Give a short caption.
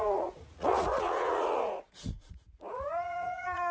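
Kitten meowing.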